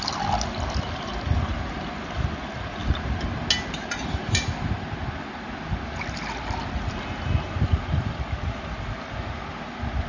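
Blended beetroot-and-carrot juice pouring from a jug into a glass, filling it. A few sharp clicks, like glass lightly knocking, come around the middle and again near the end.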